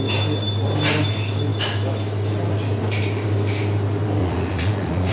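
Glasses and crockery clinking now and then, sharp light clinks at irregular moments, over a steady low hum.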